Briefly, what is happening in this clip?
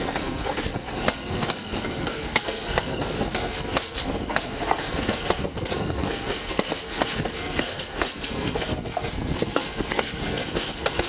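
Amtrak passenger train cars rolling past close by: a steady heavy rumble with clatter from the wheels.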